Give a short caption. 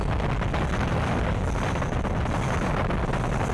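Steady, loud wind buffeting the microphone, mixed with the running noise of a passenger train's coaches moving at speed.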